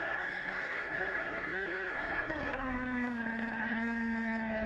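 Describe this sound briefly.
Racing superbike engine heard from a camera mounted on the bike, running hard at track speed. Its note climbs in long rises as the bike accelerates and falls away as it slows for the corners, several times over.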